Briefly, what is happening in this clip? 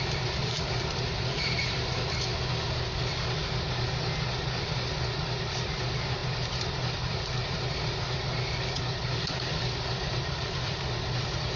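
A kitchen knife worked down the inside wall of a plastic plant pot to loosen the soil: a few faint clicks and one sharp click late on, over a steady low hum.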